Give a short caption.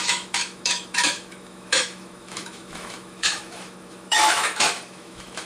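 A utensil knocking and scraping against a tin can and the rim of a ceramic slow cooker as tomato sauce is emptied into it.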